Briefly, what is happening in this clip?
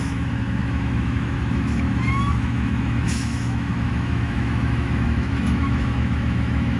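Diesel engine of a rail-bound track maintenance machine running steadily at idle.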